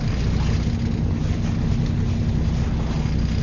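A fishing boat's engine running steadily as a low hum, with wind and water noise over it.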